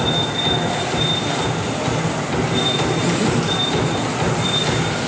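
Kyosho Mini-Z electric RC cars racing on the track: a dense, steady whir of small motors, gears and tyres. A short, steady high tone sounds about five times over it.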